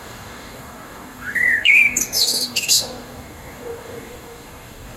Bird singing close in city garden
Bird singing recorded on the balcony close to the singing bird. Some city sounds in the background.
loud, summer, urban, close, bird, sing, city, dogs